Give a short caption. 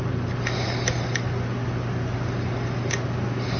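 A steady low hum, with a handful of small, sharp clicks from a lock pick working against the pins inside a brass lock cylinder.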